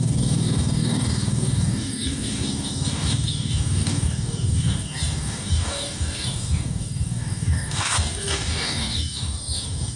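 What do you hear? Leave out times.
Garden ambience of small birds chirping over and over in short, falling notes, over a steady high-pitched whine.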